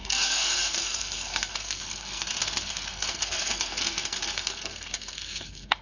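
Raw green coffee beans pouring from a plastic tub into a wire-mesh hand roasting basket: a dense, steady rattle of hard beans that dies away about five and a half seconds in, followed by a few sharp clicks.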